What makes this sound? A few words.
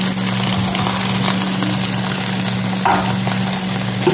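frying pan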